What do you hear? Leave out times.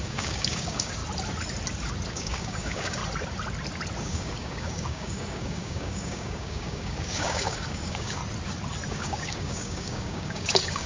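Intermittent splashing and sloshing of water as hands and a cleaver work snakes in a shallow muddy stream, cleaning them.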